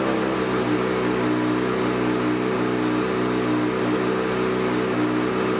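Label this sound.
motorcycle engine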